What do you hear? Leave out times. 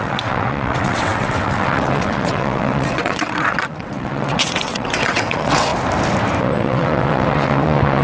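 Skateboard wheels rolling on concrete.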